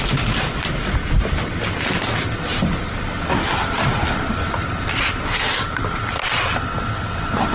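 Camcorder handling noise and scattered knocks and clicks as the camera is carried indoors, with footsteps. A faint steady high whine comes in about halfway through.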